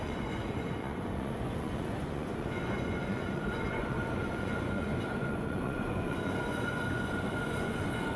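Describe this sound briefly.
Alstom Citadis tram rolling along its rails into a stop, its running noise getting louder as it draws near. After a sudden cut, a tram close by runs with a steady high whine over the rolling noise.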